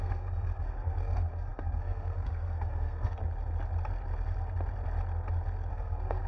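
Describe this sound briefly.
Bicycle rolling over a wooden boardwalk, heard through a handlebar-mounted GoPro in its housing: a steady, loud low rumble of wind and tyre-on-plank vibration, with scattered light clicks and rattles.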